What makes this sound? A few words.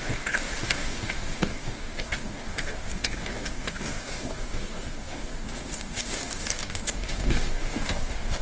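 cat chewing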